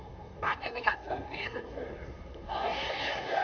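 Group of women's voices calling out over crowd chatter, with short calls about half a second in and a louder burst of many overlapping high voices in the last second or so.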